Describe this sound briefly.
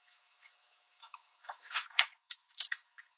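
Paper rustling and small ticks as hands handle and press a collage card of glued magazine paper on a cutting mat.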